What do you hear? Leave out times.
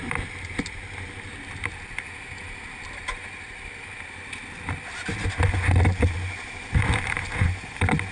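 Motorcycle running at low speed through a parking lot, heard from the bike's own camera.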